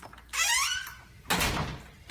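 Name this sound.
door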